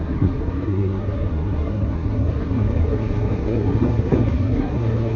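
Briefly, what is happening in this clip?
JR West 201 series electric train running between stations, heard from inside a passenger car.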